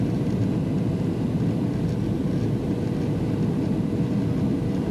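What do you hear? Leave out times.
Steady cabin noise of a jet airliner in flight, heard from a window seat: the rumble of the engines and rushing air, with a faint steady hum.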